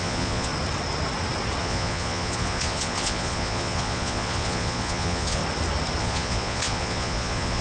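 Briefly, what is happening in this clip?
Crickets holding a steady high trill over the hiss of rain, with sharp campfire pops and crackles scattered through.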